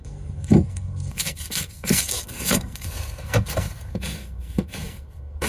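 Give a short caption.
Kitchen knife chopping an onion on a plastic chopping board.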